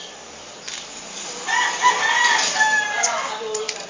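A rooster crowing once, a drawn-out call of about two seconds starting before the middle and ending on a lower, falling note.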